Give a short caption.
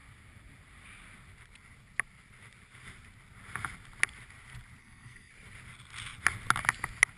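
Skis hissing and swishing through snow while skiing downhill.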